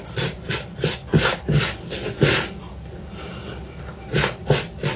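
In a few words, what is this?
hands rubbing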